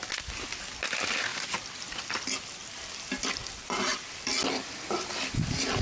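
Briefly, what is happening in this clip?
Green chilies hitting hot oil in an iron karahi, sizzling loudly and steadily.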